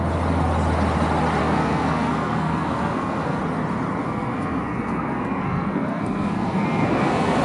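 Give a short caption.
A jet airliner passing low overhead on approach to land.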